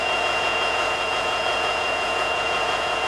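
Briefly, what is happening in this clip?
EMD SD70MAC diesel-electric locomotive idling at a standstill.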